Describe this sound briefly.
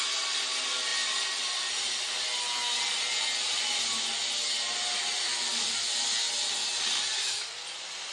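Angle grinder with a DeWalt cutoff wheel cutting through steel plate: a loud, steady, hissing screech.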